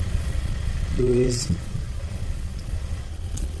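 Steady low background rumble, with a couple of spoken words about a second in.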